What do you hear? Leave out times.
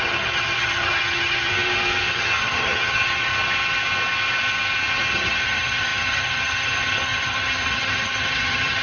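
Makita 750 W die grinder, used as the spindle of a homemade CNC router, running at a steady high speed: a continuous high whine made of several steady tones.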